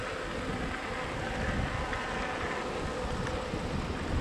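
Wind buffeting the microphone, with a faint steady hum underneath.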